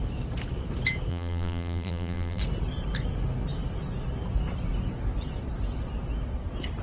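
Light clicks and glassy clinks of a pill bottle being opened and a glass water bottle being handled: a handful of short, sharp ticks over a faint steady background.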